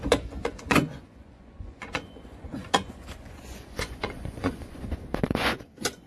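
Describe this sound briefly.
Ratchet and wrench working the bolts of a plastic wheelie bin: irregular metal clicks and knocks.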